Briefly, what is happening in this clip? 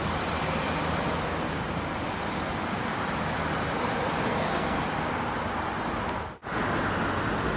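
A motorcade of cars driving past one after another.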